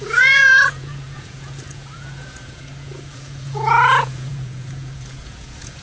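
Brown tabby-and-white cat meowing twice, short calls about three and a half seconds apart.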